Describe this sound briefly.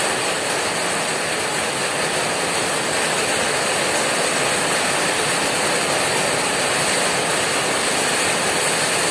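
Hammering rain on a corrugated tin roof.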